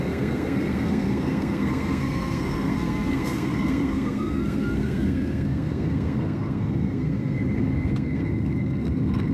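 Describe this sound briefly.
Jet airliner's engines spooling up to takeoff thrust, heard from inside the cabin.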